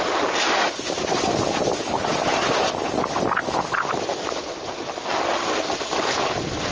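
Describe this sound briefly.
Snowboard edge scraping and carving over packed snow, with wind buffeting the microphone; the hiss swells and eases with each turn.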